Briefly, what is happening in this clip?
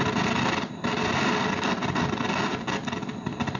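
Gas torch blowing steadily against a steel ladle of old solder scraps to melt them, with scrapes and clicks of a stick stirring the metal.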